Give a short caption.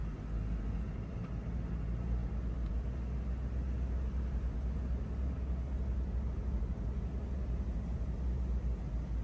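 Steady in-cabin drone of a 1995 Land Rover Discovery's 200Tdi turbo-diesel engine and its tyres rolling on a gravel road at low speed.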